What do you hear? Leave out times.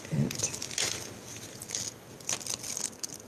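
Paper crackling and rustling as adhesive-backed paper letters are peeled off their backing strip and pressed onto a scrapbook page.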